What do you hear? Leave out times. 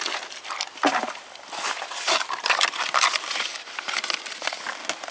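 Irregular rustling and crinkling handling noise, with a few sharp clicks, as hands move about and pick up and hold a sheet of paper.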